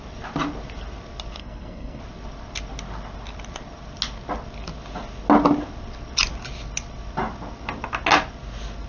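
Small steel magnet plates from a hard drive's head actuator clicking and snapping against each other as they are handled and separated by hand. It is a scattered series of sharp metallic clicks, with the loudest about halfway through and another near the end.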